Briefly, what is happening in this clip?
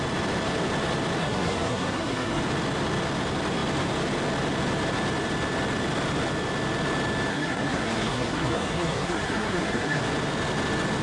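Helicopter cabin noise in cruising flight.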